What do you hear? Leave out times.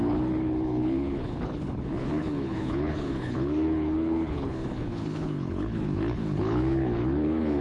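Apollo Z20 pit bike's single-cylinder four-stroke engine revving up and down again and again as it is ridden hard. It is running on a re-jetted replacement carburetor with a 27.5 pilot jet and picks up cleanly on hard throttle without bogging.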